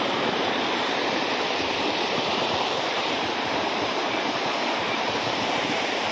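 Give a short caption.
Small waterfall pouring over rocks, heard close up.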